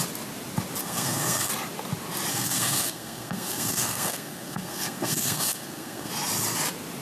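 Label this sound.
sandpaper sharpening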